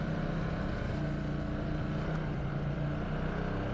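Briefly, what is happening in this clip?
An ATV engine running steadily as the quad bike travels along a trail, its pitch rising and falling a little with the throttle, over a steady rush of noise.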